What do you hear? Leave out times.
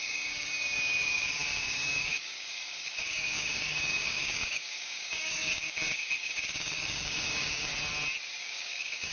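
An angle grinder and a cordless drill run together.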